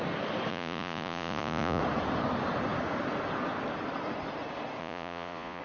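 Freight train of loaded double-deck car-carrier wagons rolling along the track with a steady rumble that swells about one and a half seconds in, then slowly fades as the train moves away.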